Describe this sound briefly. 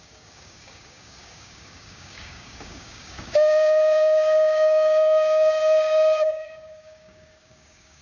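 ČSD class 433.0 steam tank locomotive hissing steam, the hiss growing steadily louder.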